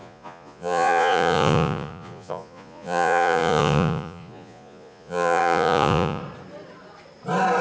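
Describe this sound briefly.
A lioness roaring.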